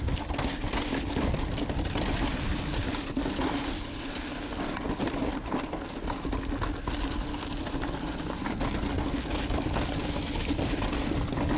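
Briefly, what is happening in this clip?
2018 Santa Cruz Hightower LT mountain bike descending a rocky dirt trail: tyres crunching over dirt and stones, with constant rattles and knocks from the bike over the rough ground and a steady hum underneath.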